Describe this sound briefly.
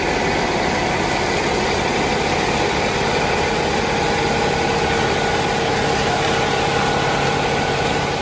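Tractor-mounted forestry mulcher at work: the tractor's engine runs steadily under load as the mulcher shreds brush, a continuous drone with a steady whine over it.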